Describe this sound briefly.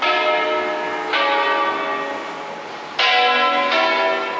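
Church tower bells ringing.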